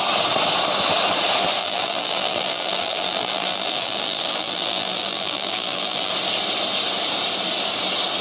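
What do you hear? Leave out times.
Battery-powered toy trains running on plastic track.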